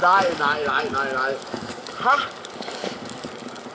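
A person's voice in a quick run of short, rhythmic syllables that fades out about one and a half seconds in, with one brief vocal sound a little after the middle; the second half is near silence.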